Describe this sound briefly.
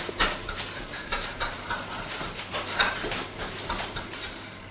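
A person shaking his whole body in quick bounces from the legs.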